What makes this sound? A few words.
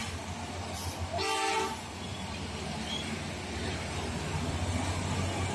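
vehicle horn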